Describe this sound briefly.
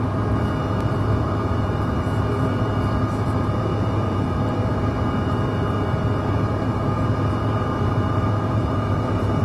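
Cabin noise of a Bombardier CRJ1000 climbing out after takeoff: its two rear-mounted General Electric CF34 turbofans give a steady hum with several constant tones over an even hiss of air.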